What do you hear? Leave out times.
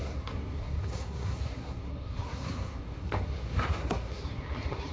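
Thin paper rustling and crinkling as it is folded and creased by hand.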